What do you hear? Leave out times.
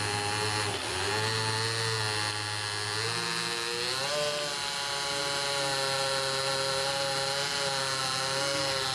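Cordless drill with a 3/16-inch bit drilling out the rivets that hold a toolbox latch.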